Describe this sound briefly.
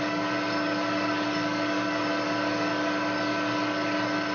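Metal lathe running at a steady speed with a constant gear whine, taking a light finishing cut on a 4140 steel shaft.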